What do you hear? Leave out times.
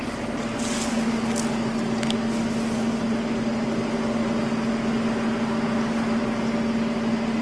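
Street traffic: a vehicle engine humming steadily.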